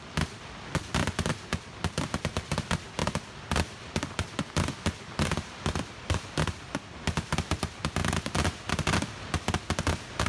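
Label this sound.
fireworks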